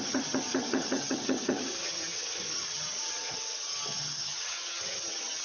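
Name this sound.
hammer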